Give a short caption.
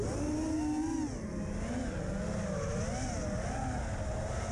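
Racing quadcopter's brushless motors and propellers whining, the pitch swinging up and down quickly with the throttle as it flies. A steady rush of wind on the onboard camera's microphone sits underneath.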